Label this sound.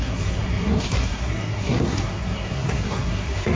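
footsteps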